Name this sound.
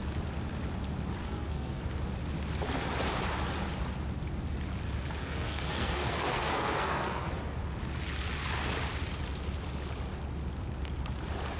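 waves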